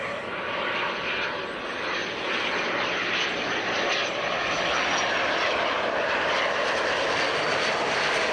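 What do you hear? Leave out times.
Airliner's engines at high power.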